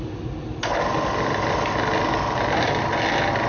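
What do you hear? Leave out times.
A few clicks as the food processor is set.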